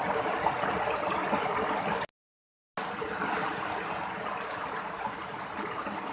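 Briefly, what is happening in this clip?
A small rocky stream running over little cascades between boulders, a steady rushing and splashing of water.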